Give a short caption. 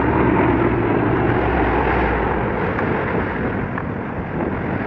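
Wind buffeting the microphone over a steady sea-and-harbour rumble.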